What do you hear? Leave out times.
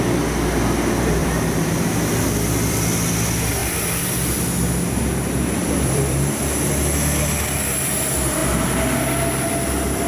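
Station noise with a steady thin whine from a train at the platform.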